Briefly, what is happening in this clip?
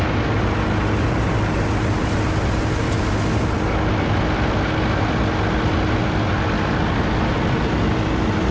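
Combine harvester running steadily: a loud, unchanging engine and machinery noise with a constant hum throughout.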